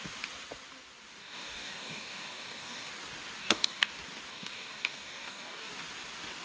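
Large banana leaves being handled and swung, giving a few sharp crackles and snaps, three loud ones close together about three and a half seconds in, over a steady rushing hiss of forest background.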